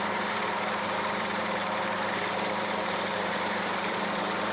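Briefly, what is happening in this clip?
CH-77 Ranabot light helicopter running on the ground with its rotor turning, a steady engine-and-rotor drone.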